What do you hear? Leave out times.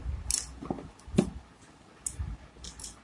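Cardboard smartphone box being handled and turned over on a tiled floor: a scattered series of short light taps and knocks as fingers grip the box and it touches down.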